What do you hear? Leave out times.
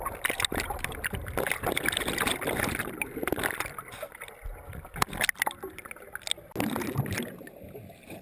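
Underwater sound of a submerged escape-training module: air bubbles rushing and gurgling, with knocks and bangs from bodies and hands striking the frame.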